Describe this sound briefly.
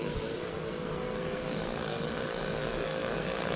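Engine of a radio-controlled Nieuport 28 scale model airplane running steadily in flight, getting louder as the plane comes closer. It stays at one setting because throttle control has been lost.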